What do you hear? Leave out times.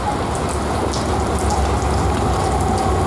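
Steady rain falling with scattered drips and patters.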